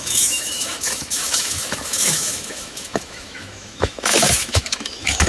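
Footsteps on a dirt garden path and the rustle of brushing past tomato plants, then a run of sharp knocks and taps in the second half as woven baskets are handled and set down.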